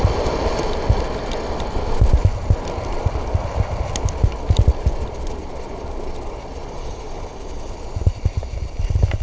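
Skis running over packed snow with wind rushing across the helmet-camera microphone, punctuated by irregular deep knocks as the skis hit bumps. The wind rush fades as the skier slows.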